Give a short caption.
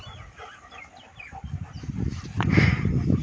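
Young German shepherd dogs whining and yipping faintly in many short, high calls.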